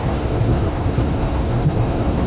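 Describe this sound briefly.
Steady high-pitched insect chorus with low wind noise on the microphone.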